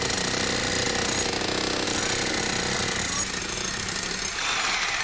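Powered jackhammer-type track tool, such as one used to pack ballast under sleepers, running with a rapid, continuous hammering.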